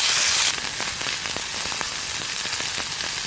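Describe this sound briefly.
A knife shaving a green stick gives a few faint scrapes and ticks, with one sharper click.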